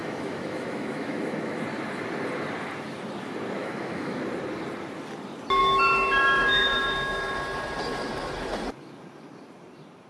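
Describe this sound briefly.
A steady noisy rumble.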